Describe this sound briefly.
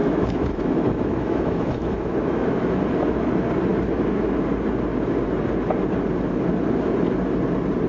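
Car driving through city traffic, its steady engine and tyre noise heard from inside the cabin.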